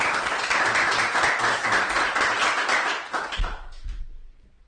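Audience applauding: a dense patter of hand claps that dies away about three and a half seconds in, followed by a dull thump and a few light knocks.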